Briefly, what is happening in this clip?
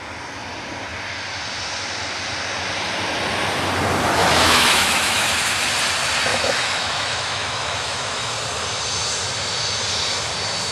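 British Airways Boeing 737-400's CFM56 jet engines running, a steady rushing noise with a high whine that grows louder as the airliner comes closer along the runway.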